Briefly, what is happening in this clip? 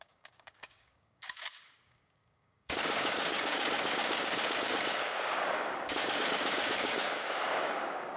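AK-47 rifle in 7.62×39mm bump-fired: semi-automatic shots come in rapid, irregular strings like full-auto fire.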